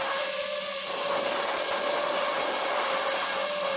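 DJI FPV drone's four brushless motors and propellers spinning at idle while the drone sits on the ground, heard up close from on board: a steady whine with a rushing hiss.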